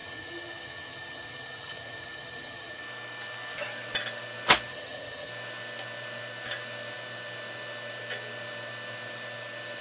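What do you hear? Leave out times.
A steady hum made of several held tones.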